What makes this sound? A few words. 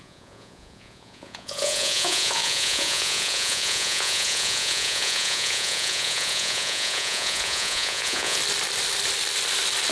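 stirring and frying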